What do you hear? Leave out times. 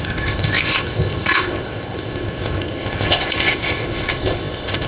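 Scattered light clicks and clinks of a wire grill basket and a plastic spatula knocking against a plate as a grilled fish is worked off the grill rack onto the plate.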